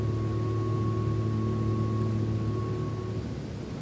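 A low held tone with overtones, steady and then fading out about three and a half seconds in, leaving a faint hiss.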